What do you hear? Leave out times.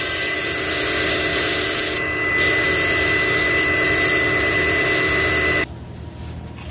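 Wood lathe running with a steady motor whine while sandpaper is held against the spinning wooden vase, making a steady hissing rasp that lets up briefly a few times.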